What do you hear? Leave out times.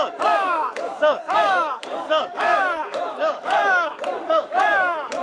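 A crowd of mikoshi bearers chanting in unison.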